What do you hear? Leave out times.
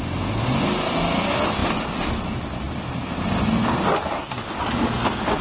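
Land Rover Discovery 3 engine revving hard under load up a steep rutted dirt climb.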